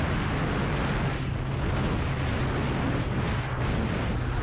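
Jet ski running at speed, a loud, steady engine drone under heavy wind buffeting on the microphone.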